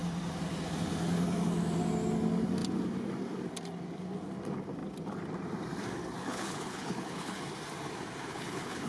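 Car driving on a wet, partly flooded road, heard from inside the cabin: a steady engine hum over the first few seconds, then mostly the even hiss of tyres on wet tarmac.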